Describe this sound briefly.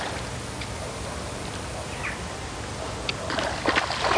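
A hooked rainbow trout splashing and sloshing at the surface as it is played on a fly line, in several irregular bursts.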